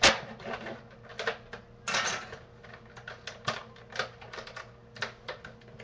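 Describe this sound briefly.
Stiff plastic packaging being wrestled open: irregular crackling, clicking and creaking of hard plastic.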